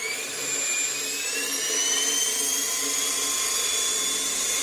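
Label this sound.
RC helicopter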